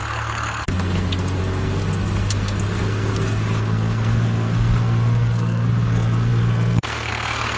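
A pickup truck's engine droning steadily while the truck is driven slowly on a dirt road, heard from inside the cab, with light rattles over it. It is quieter for the first second and the last second.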